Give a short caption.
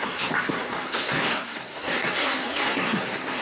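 Rustles and knocks of someone pushing through a door in the dark.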